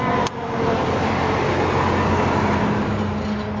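The motorhome's 12.5-kilowatt generator running steadily with a low, even drone, loud at close range. There is a brief click and dip in level about half a second in.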